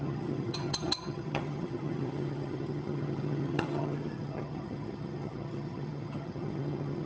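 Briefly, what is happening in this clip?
Restaurant kitchen ambience: a steady low hum that swells and fades.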